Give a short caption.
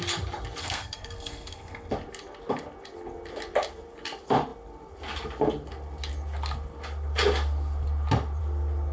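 Irregular clicks and knocks of an airsoft rifle's plastic and metal parts being handled and worked apart, with a low rumble through the later part.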